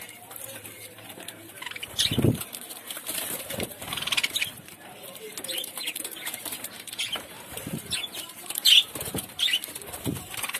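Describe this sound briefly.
Budgerigars feeding on a pile of fresh coriander close to the microphone: leaves rustling and stems being pecked, with short wing flutters, scattered sharp clicks and a few brief chirps.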